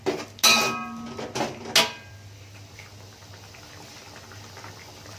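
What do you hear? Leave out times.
Metal ladle-spoon scraping and clinking against a metal wok while stirring a thick sauce.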